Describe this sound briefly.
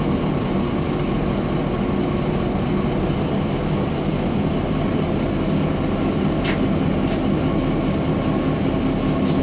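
Cabin sound of a Mitsubishi Fuso Aero Midi MK bus's 6M61 six-cylinder diesel, idling steadily while stopped.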